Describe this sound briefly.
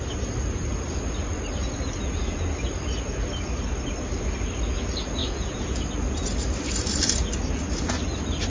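Outdoor ambience.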